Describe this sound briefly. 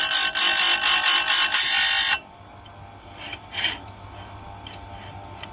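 Electric chainsaw-chain grinder's wheel grinding a cutter tooth.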